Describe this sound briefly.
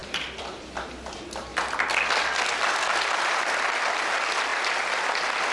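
Audience applauding steadily in a large room.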